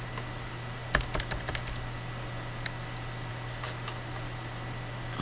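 Computer keyboard keystrokes: a few separate clicks, then a quick run of louder key presses about a second in, then a couple more scattered clicks, over a steady low hum.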